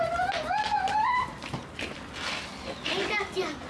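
A young child's high-pitched voice: one long call rising in pitch over the first second and a half, then shorter calls about three seconds in, with a few light knocks in between.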